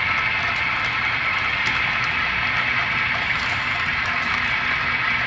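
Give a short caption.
HO scale model freight train rolling past: a steady rolling noise of small wheels on track, with scattered light clicks.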